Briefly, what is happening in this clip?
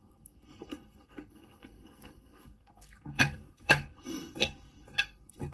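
A person chewing and crunching a mouthful of doner kebab with raw onion.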